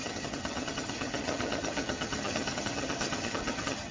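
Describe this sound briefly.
Several Husqvarna K970 Rescue cut-off saws, two-stroke petrol engines, running together with their blades spinning. The sound is steady and builds a little louder.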